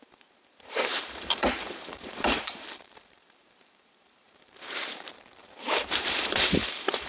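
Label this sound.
footsteps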